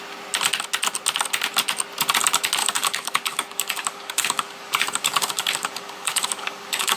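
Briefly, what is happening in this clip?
Fast typing on a Razer BlackWidow 2013 mechanical keyboard: a dense, continuous stream of key clicks, broken by a few short pauses.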